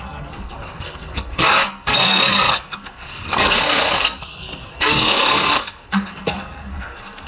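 Pneumatic impact wrench hammering on a bolt at the bottom of a front steering knuckle, run in four short bursts of about half a second to a second each.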